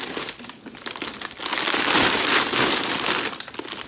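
Large plastic shipping bag stuffed with clothes crinkling and rustling as it is swung up and handled, loudest in the middle and dying away near the end.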